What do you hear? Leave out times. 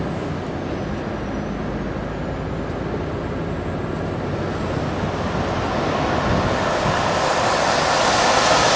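A Volvo FH truck and a car driving past on a wet road.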